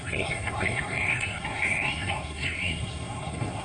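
Small birds chirping: a quick run of short, high chirps over low background noise, tailing off after about two and a half seconds.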